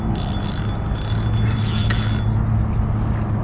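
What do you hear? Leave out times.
Spinning reel being cranked to bring in a hooked fish.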